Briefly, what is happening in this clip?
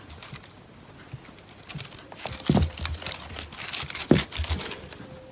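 Metallic foil crinkle-ball cat toy crinkling in several short bouts as a kitten bats and grabs it, with a few soft knocks.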